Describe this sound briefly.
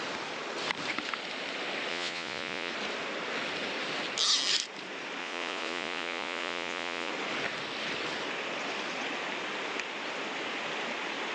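River water running steadily over a shallow, stony bed.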